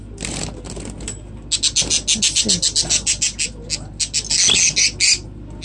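Budgerigars fluttering and calling: a rapid, even run of about nine sharp strokes a second for about two seconds, then a louder harsh burst near the end.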